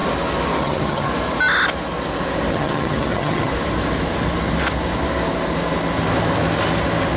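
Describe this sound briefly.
Diesel freight locomotives running.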